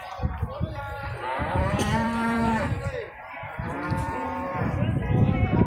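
Nelore cattle mooing in a pen: one long, steady moo about one and a half seconds in, then a shorter one about three and a half seconds in.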